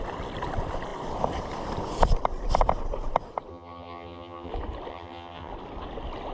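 Steady rushing of wind and lapping water on the shoreline, with a quick cluster of sharp clicks and knocks about two to three seconds in as a dry forked stick is handled and jabbed into the sand.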